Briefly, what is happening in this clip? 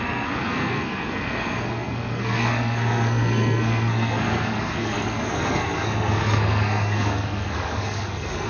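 Lockheed C-130 Hercules four-engine turboprop flying low on its way in to land, the engine and propeller noise growing louder.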